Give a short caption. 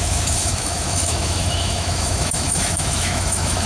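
Outdoor ambience: a steady low rumble with a faint steady hum and scattered faint high ticks.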